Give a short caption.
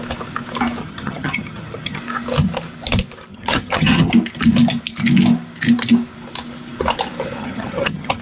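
Industrial shredder running with a steady motor hum while its cutter blades catch and scrape at two pairs of SkyMaster binoculars, giving irregular flurries of sharp cracks and clicks as the binocular bodies resist being pulled in.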